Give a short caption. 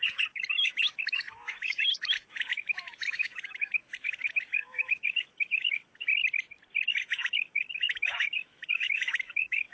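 Female common quail calls: a dense, fast run of high chirps with only brief breaks.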